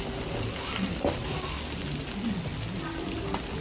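Egg-and-flour-coated chicken deep-frying in hot grease: a steady sizzle with scattered small crackles, and one sharp click about a second in.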